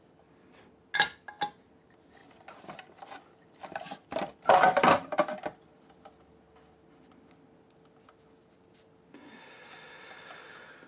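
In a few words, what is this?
handling noise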